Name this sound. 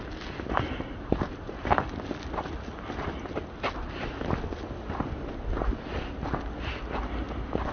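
footsteps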